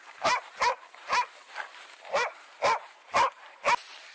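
Hunting dogs barking repeatedly at a wild boar they are holding at bay: a run of sharp, loud barks, about two a second, starting about half a second in.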